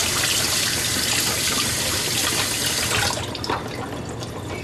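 Water running from a tap, a steady hiss with small clicks over it, cut off a little over three seconds in.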